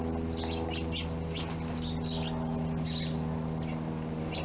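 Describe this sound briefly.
Small feeder birds chirping over and over while they feed.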